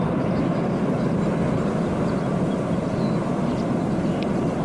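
Twin-engine jet airliner on final approach with its landing gear down, its engines making a steady low rumble. Faint bird chirps come through high above it.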